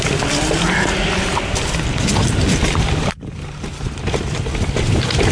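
Mountain bike riding down rocky forest singletrack: a steady rumble of tyres rolling over stones and loose ground, with frequent knocks and rattles from the bike as it hits rocks. The sound drops out briefly about three seconds in.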